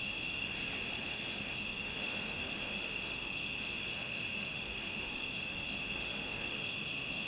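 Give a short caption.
Night chorus of crickets and other insects: a steady high trill, with a fast, evenly pulsing layer above it.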